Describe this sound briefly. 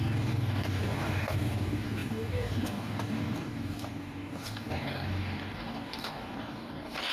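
Small clicks and taps as metal clamps are worked off a fan heater's element housing.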